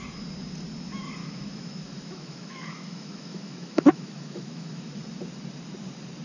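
Three short animal calls about a second apart over a faint steady high whine, with one sharp knock just past the middle.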